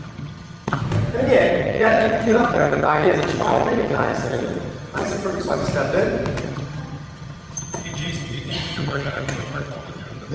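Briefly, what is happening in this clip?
A volleyball being set by hand and bouncing on a hardwood gym floor, a few short knocks.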